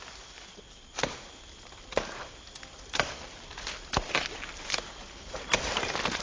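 Repeated chopping blows of a blade into a felled palm trunk, about one a second, cutting it open to reach the heart of palm.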